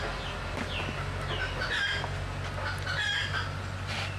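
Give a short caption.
Domestic chickens clucking and calling over and over, with a rooster crowing among them, over a steady low hum.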